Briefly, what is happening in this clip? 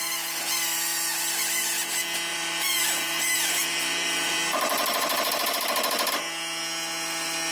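Pneumatic impact wrench hammering in rapid bursts on the rear leaf-spring bolts of a Chevy OBS pickup, undoing them to take the springs down.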